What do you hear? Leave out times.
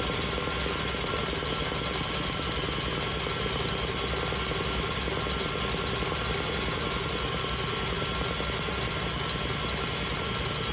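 Stand mixer running at a steady speed, whipping Swiss meringue toward the glossy stage.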